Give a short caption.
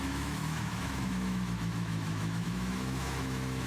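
Saab 99 EMS rally car's four-cylinder engine running as the car drives out of the garage and across the yard, its revs rising and falling a few times.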